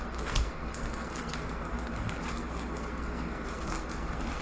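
Foil wrapper of a trading-card pack crinkling and cards rustling as the pack is torn open and the cards are pulled out: a run of small, irregular crackles over a steady low hum.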